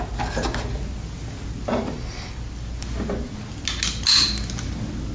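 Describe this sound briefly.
Socket wrench removing the spark plug from a Briggs & Stratton L-head mower engine.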